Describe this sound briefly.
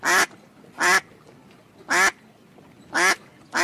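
A duck quacking.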